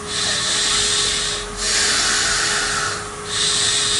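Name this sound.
breathing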